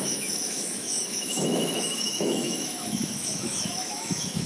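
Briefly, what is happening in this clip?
Insects trilling steadily, with small repeated bird-like chirps.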